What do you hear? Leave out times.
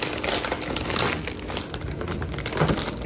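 Plastic food packaging bags crinkling and rustling as they are handled, in a quick irregular series of crackles.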